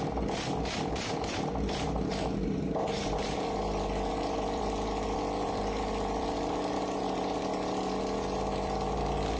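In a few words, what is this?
scooter engine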